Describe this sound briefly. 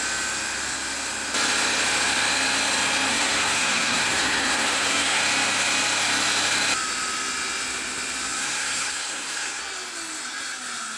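Corded circular saw with a new sharp blade cutting lengthwise through a particleboard kitchen countertop.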